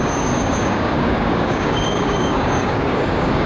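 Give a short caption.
Turbofan engines of airliners, a Boeing 737 and a Boeing 777, at takeoff power on a runway some distance away.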